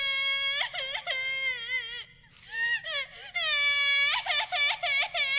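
A high-pitched voice wailing and whimpering in long, wavering cries, then a quick string of short sobbing cries near the end: the sound clip of a stream's 'Triggered' meme alert.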